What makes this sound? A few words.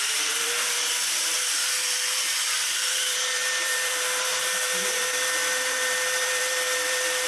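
rotary tool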